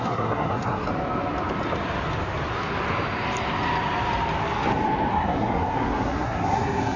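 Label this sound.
ambient rumble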